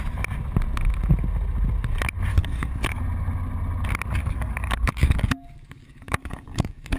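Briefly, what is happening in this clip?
ATV engine running, while hands knock and rub against the camera housing.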